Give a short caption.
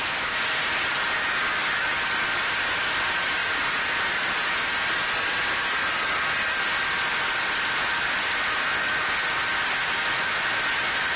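Caipirinha 2 fixed-wing FPV drone heard from on board in flight: its electric motor and propeller give a steady high whine that wavers slightly in pitch, under a constant rush of wind noise.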